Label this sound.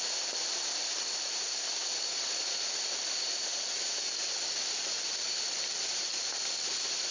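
steam locomotive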